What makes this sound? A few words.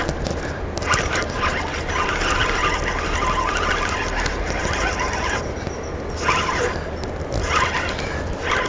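fishing reel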